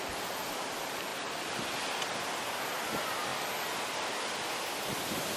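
Ocean surf breaking on a beach, with wind on the microphone: a steady rushing noise.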